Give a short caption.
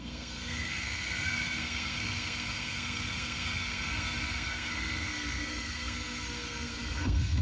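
Handheld electric pistol drill running under load as it drills a small pilot hole through a South Bend drill press cover.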